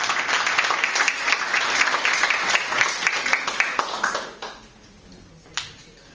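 Small audience applauding: many hands clapping, which dies away about four seconds in. A single sharp knock follows near the end.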